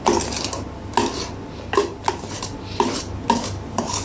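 Wire whisk mixing melted chocolate into cake batter in a stainless steel bowl: uneven taps of the whisk against the bowl, one to two a second, over a faint swish of batter.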